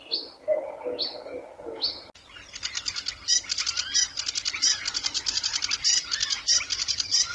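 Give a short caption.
Birds singing and calling.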